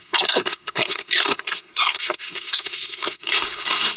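Hands rummaging through shredded paper packing in a cardboard box of parts: irregular rustling and crinkling, with a few short high squeaks.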